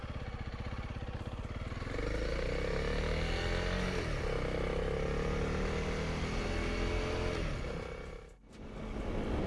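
Dual-sport motorcycle engine under way, picked up by a helmet-mounted microphone with heavy wind rushing over it. The engine note climbs about one and a half seconds in and holds, eases off near the end, drops out briefly, then picks up again.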